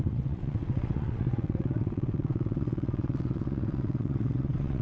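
A small engine running steadily nearby, a low, rapid, even pulse that holds at the same pace, with faint voices behind it.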